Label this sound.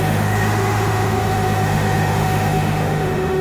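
tractor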